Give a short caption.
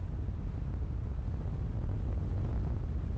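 Strong wind buffeting the microphone: a loud, steady, low rumbling roar.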